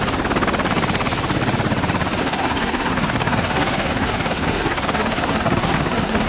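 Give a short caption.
Helicopter flying, its rotor blades beating rapidly and evenly.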